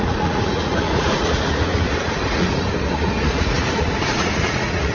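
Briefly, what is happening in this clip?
Freight locomotive's multi-tone air horn sounding for a grade crossing: three blasts.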